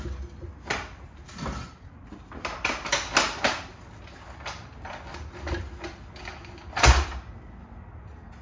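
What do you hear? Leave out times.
Scattered metal knocks, clunks and scrapes as a trailer axle is lifted onto a slider and shifted under the trailer frame.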